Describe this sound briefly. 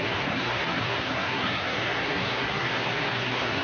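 Stihl chainsaw at full throttle ripping lengthwise along a log, a loud steady rasping noise from the chain cutting wood.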